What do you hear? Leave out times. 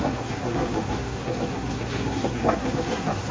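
Aquarium filter running: water trickling and bubbling with many small irregular pops over a steady low hum.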